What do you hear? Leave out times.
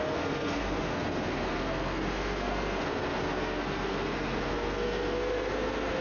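Scania K310UD double-decker bus heard from inside the passenger saloon while driving: a steady engine and drivetrain rumble with road noise. Whining tones from the Scania DC9 engine and ZF Ecomat automatic gearbox slowly rise and shift in pitch as the bus changes speed.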